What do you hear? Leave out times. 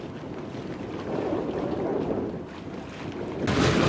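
Wind and water rushing past a moving boat on choppy open water.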